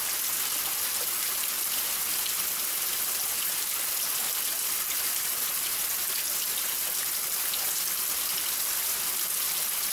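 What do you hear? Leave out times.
Steady rain falling, a dense even hiss with many fine drop ticks, with water dripping off the roof edge.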